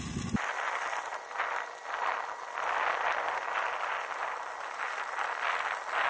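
Stick-welding arc crackling and hissing steadily as a 3/32-inch rod burns in an uphill pass on a pipe joint, swelling and fading a couple of times a second. A low rumble cuts off suddenly about half a second in.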